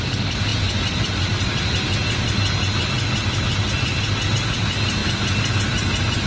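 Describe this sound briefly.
Homemade single-cylinder model steam engine running steadily on a compressed-air line, its flywheel turning fast: an even, rapid mechanical clatter with a steady hum beneath.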